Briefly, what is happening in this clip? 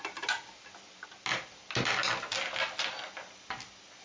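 A screwdriver working a large slotted screw through a fan's wire grille: irregular metallic clicks and taps, short scrapes, and knocks from the plastic housing being handled.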